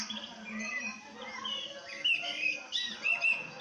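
Several songbirds chirping and whistling in a dense chorus of short calls and quick pitch glides, played back through one phone's speaker and recorded by another. The sharpest calls come a little past halfway and just before the end, over a faint low hum.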